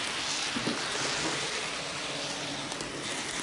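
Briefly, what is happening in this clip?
N-gauge model train running along the track, its small wheels giving a steady dense rattle on the rails over a faint motor hum, heard from a camera riding on the train itself.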